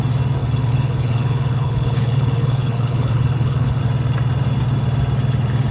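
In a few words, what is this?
camping gear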